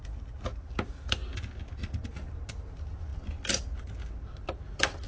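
Light, irregular clicks and scratches of a small tool picking leftover adhesive off the edge of a smartphone battery, over a low steady hum.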